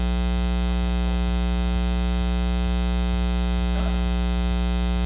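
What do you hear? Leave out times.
Steady, loud 60 Hz mains hum with a stack of higher harmonics: ground-loop noise induced into the camera's audio by running the camera from its AC adapter while recording.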